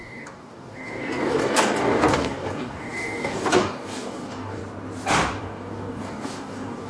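Oslo Metro train's door-closing sequence: a short high beep repeats about once a second while the sliding doors shut with three sharp thuds. A low steady hum sets in near the end.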